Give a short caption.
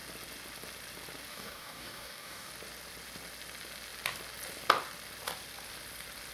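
Beef fillets and an onion-and-ají sofrito frying in a stainless steel pot.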